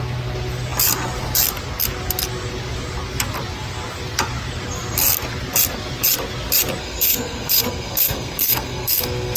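Ratchet wrench with a 14 mm socket clicking as it loosens the valve-train (rocker-arm) bolts on the engine's cylinder head. A few scattered clicks come first, then a steady run of ratcheting strokes, about two a second, through the second half.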